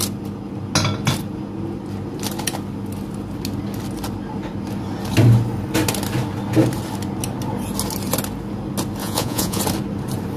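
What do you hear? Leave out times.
Metal kitchen tongs clicking and scraping against aluminium foil and the pan while chicken wings are turned over: irregular light clicks and knocks.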